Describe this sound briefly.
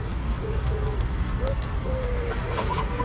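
Greylag geese calling while grazing: a steady run of short, low, arched honks.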